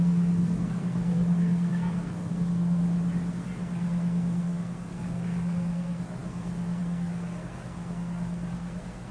Carillon de l'abbatiale de St-Amand-les-Eaux - Abbatiale de St-Amand-les-Eaux
Abbatiale de St-Amand-les-Eaux
Carillon "The Final Countdown"
Maître carillonneur : Charles Dairay
France métropolitaine, France, 10 June 2020